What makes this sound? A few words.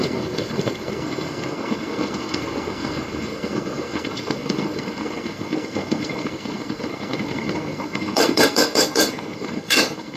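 spoon and bowl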